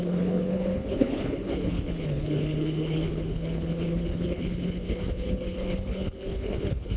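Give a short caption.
1991 Mazda Miata's 1.6-litre four-cylinder engine under full throttle on track, heard from the driver's seat.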